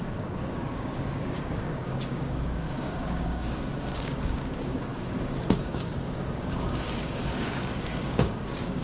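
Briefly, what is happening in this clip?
Steady low hum of kitchen equipment with scattered short knocks and clatters of work at a pizza counter.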